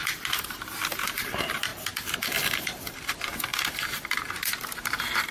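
Plastic parts and joints of a Bandai Digivolving Spirits Agumon action figure clicking as it is handled and its arms and claws are repositioned. The clicks are light and irregular, a dozen or more of them.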